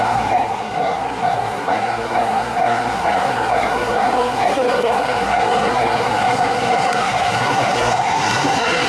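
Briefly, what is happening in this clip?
Level crossing alarm ringing in a steady run of repeated dings.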